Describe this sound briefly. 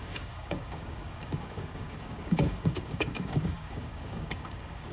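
Hand work on the van's heater hoses and spring clamps: several sharp clicks and knocks at irregular intervals.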